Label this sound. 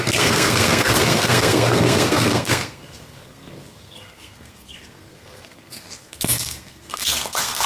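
wrapper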